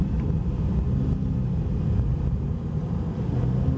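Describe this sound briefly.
Porsche 911 Carrera 4S (991)'s 3.8-litre flat-six heard from inside the cabin, running at about 3,000 rpm and rising and falling with the throttle as the car slides on ice. Under it runs a steady low rumble from the studded tyres on the ice.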